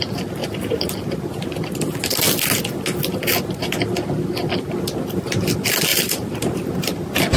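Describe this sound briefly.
Close-up eating sounds.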